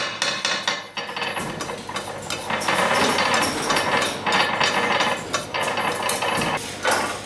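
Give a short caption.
Sharp taps and knocks of a brass strip and hands on a wooden workbench.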